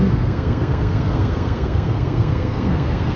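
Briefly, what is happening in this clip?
Steady rushing noise of wind buffeting the microphone over running river water, with a heavy low rumble and no distinct events.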